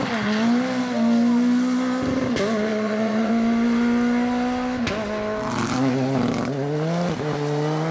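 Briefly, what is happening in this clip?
Rally car engine revving hard, its pitch repeatedly climbing and dropping with throttle and gear changes, with a few stretches held at steady high revs.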